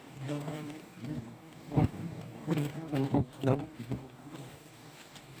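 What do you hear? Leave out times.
Swarm of wild honeybees buzzing around their open hanging comb, with single bees passing close and loud several times.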